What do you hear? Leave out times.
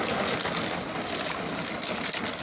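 Hard plastic wheels of a child's pedal tractor rolling over wet asphalt and through shallow puddles. It is a steady rolling noise with frequent small clicks and rattles, fading a little as the tractor moves off.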